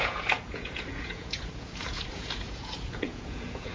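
A person biting and chewing a mouthful of fried fast food, a run of short, irregular mouth clicks.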